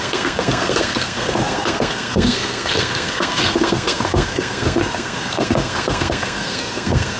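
Two kittens wrestling and scrambling on a carpeted floor: faint, irregular pattering and scratching of paws, with several soft thumps as they tumble.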